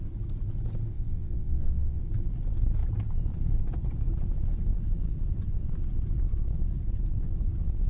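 Cabin noise of an airliner rolling along the ground after landing: a steady low rumble from the engines and wheels, with a few faint clicks.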